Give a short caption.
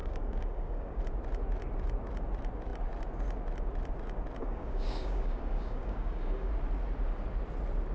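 Strong gusty wind buffeting the microphone, a heavy low rumble throughout.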